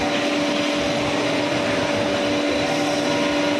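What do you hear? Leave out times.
Five-axis CNC router spindle whining steadily as its cutter machines the curved edge of a wooden chair part, with a rough cutting noise over the whine.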